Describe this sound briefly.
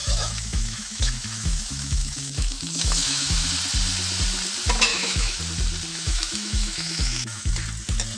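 Small crabs and sliced eggplant sizzling in hot oil in a metal wok, with a metal spatula stirring and scraping them in repeated strokes.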